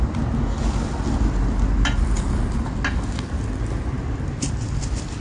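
Ribeye steak sizzling on a charcoal grill, with scattered sharp pops and clicks over a steady low rumble.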